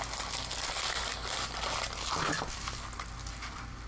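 Packaging crinkling and rustling faintly as a small part is handled and turned over in the hands, with a brief murmur from the man about two and a half seconds in.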